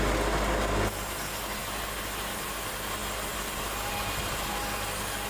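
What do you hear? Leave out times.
Band saw running steadily and cutting planks.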